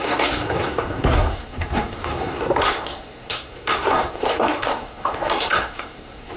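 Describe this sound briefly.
Hair dryer, hairbrush and toiletries being picked up and set down on a bathroom vanity counter, with the vanity cabinet handled: irregular knocks, taps and clatters.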